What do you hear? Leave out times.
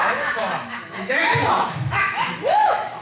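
Speech only: a voice speaking loudly, its words not clear, with a few strongly rising-and-falling syllables.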